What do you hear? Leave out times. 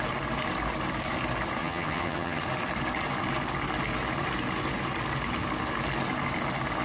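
A pot of pork and pig intestines boiling on the stove, a steady, even sound.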